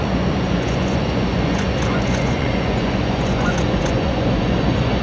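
Diesel locomotives of an approaching CSX welded rail train, heard from a distance as a steady, even rumble.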